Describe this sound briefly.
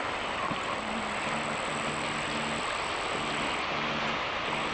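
Steady outdoor ambience.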